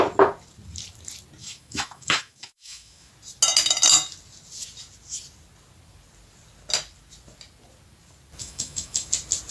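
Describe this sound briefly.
Kitchen handling sounds of a metal mesh sieve and a glass bowl: scattered clicks, a knock and a short rattle.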